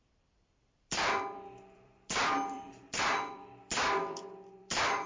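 LUVO LA-22 semi-automatic .22 LR rifle firing five shots about a second apart, freshly lubricated and cycling well. Each shot has a ringing, echoing tail in a small indoor range.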